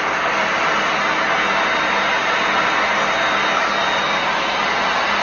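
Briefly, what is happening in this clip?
Hand-held electric heat gun switched on.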